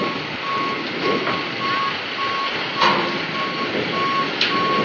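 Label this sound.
reversing alarm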